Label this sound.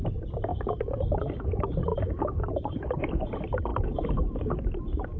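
rumbling noise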